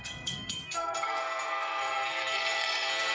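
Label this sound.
train horn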